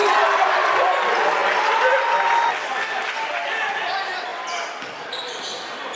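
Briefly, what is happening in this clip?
Live game sound in a school gymnasium: a basketball dribbling on the hardwood court amid crowd chatter and shouts, echoing in the large hall.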